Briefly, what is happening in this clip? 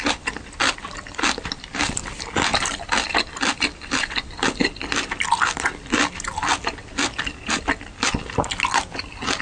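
Close-miked eating of spicy cold noodles: steady wet chewing and mouth clicks.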